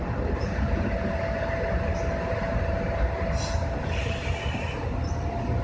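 JR West 201 series electric train heard from the driver's cab as it moves off along a station platform: a steady low rumble of the wheels on the rails with a thin, steady whine from its thyristor chopper traction control, and a brief higher-pitched hiss about three and a half seconds in.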